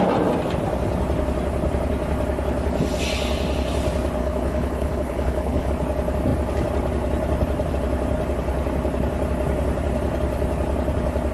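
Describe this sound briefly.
Straight-piped Cummins diesel of a Kenworth C500 winch truck idling steadily.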